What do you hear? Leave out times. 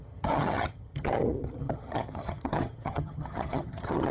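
Plastic wrapping on a sealed box of Select football trading cards being torn open and crinkled by hand.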